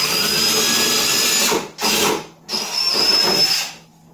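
Cordless drill spinning up to drill small starter holes in a polycarbonate RC truck body, with a steady high motor whine. It runs three times: a long run of nearly two seconds, a short burst, then about another second.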